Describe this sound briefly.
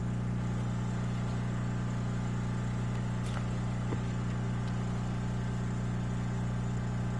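Steady drone of a small engine-driven generator powering the boat's LED flood lights.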